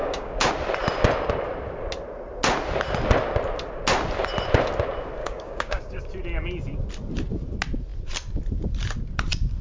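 Bear Creek Arsenal M4-style AR-15 rifle fired single shots from a rest, four sharp cracks one to two seconds apart in the first half, each with a short echo. Only fainter clicks follow in the second half.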